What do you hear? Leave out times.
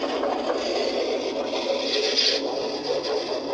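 Steady scraping and rustling as a cardboard model engine is pushed and handled on the floor.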